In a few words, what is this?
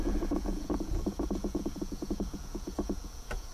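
insects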